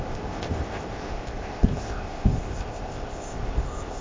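Marker writing on a whiteboard: faint, irregular scratching of the tip across the board with a few small ticks as strokes begin and end.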